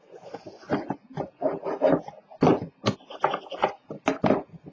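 A bone folder rubbed in quick, short strokes over cardstock edges, pressing paper strips flat: a string of irregular scraping and rubbing sounds.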